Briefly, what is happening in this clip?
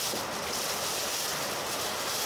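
Steady running noise inside an N700A Shinkansen passenger car: an even rushing hiss of air and rail noise with a low rumble underneath.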